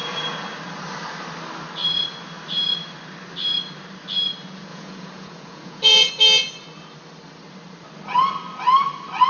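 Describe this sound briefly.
An Orp Smart Horn bicycle horn heard from inside a car with the window open: a few short high beeps.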